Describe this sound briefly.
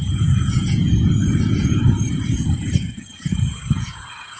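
Distant thunder from a lightning storm.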